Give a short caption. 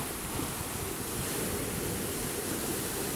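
Sea water rushing and churning white along the side of a moving boat, with wind buffeting the microphone.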